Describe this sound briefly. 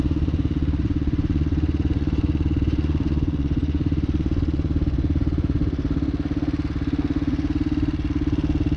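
Hawk 250 dual-sport motorcycle's single-cylinder four-stroke engine idling steadily while stopped.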